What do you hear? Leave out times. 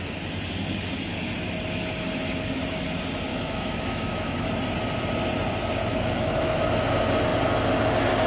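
Union Pacific diesel freight locomotives approaching and passing close by, their engines and wheels growing steadily louder.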